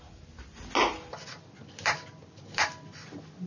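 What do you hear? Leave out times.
Kitchen knife cutting a button mushroom on a wooden cutting board.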